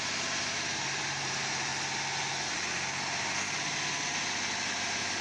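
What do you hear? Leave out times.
Deutz-Fahr Agroxtra 6.17 tractor engine running steadily at low revs, its note shifting slightly in pitch a few times.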